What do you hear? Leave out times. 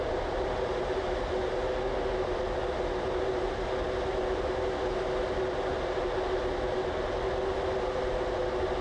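Steady machinery drone from the ferry Mega Smeralda, two steady hum tones, over a constant rushing of wind and water heard from the open deck while the ship is under way.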